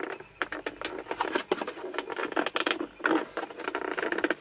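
Hands handling the plastic housing of an Electrolux Supercyclone vacuum cleaner: a run of irregular light clicks, taps and scrapes of plastic as the rear exhaust cover is worked at.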